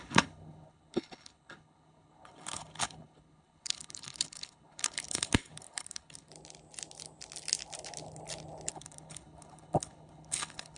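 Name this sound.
plastic bag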